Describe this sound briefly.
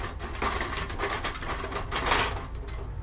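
Thin metal head gasket being eased down over the head studs onto a VR6 engine block: irregular light metallic ticks and scrapes as it brushes the studs.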